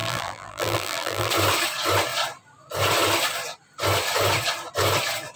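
Cloth rustling and rubbing as hands bunch and turn a sewn garment, in a string of short bursts with brief pauses between.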